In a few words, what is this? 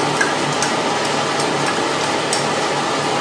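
cooking pan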